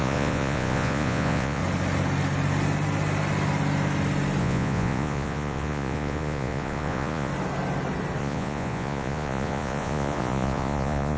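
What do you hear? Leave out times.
Massey Ferguson 5610 tractor's four-cylinder diesel engine running as the tractor drives off, its engine note shifting up and down a few times.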